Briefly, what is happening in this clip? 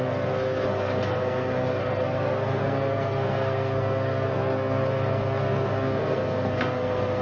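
Hitachi Kiesel KMC520 high-reach demolition excavator running steadily under work: an even engine-and-hydraulics drone with several held tones, and a few faint knocks of breaking concrete as its attachment works the building.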